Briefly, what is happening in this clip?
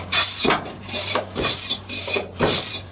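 Hand sanding of a stained rounded wooden table edge.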